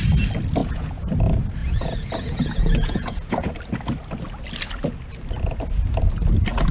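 Water slapping and sloshing against a plastic fishing kayak's hull on open sea: irregular low thumps and rumble, with a few sharp knocks.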